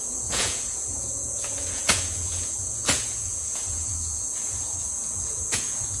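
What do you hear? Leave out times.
Steady, high-pitched drone of tropical forest insects.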